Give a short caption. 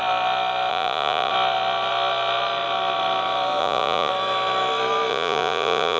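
Wordless unaccompanied group singing.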